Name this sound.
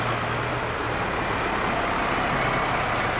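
tractor engine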